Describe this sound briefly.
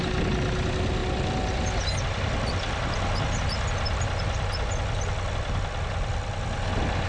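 David Brown 780's 2.7-litre three-cylinder diesel engine running steadily under load, pulling a two-furrow mounted plough through the soil.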